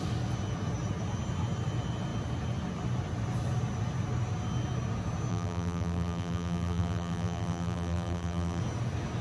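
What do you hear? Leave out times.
Thread-rolling machine running as it rolls threads onto socket cap screws: a loud, steady low mechanical hum.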